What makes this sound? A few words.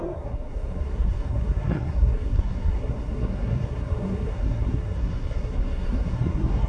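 dog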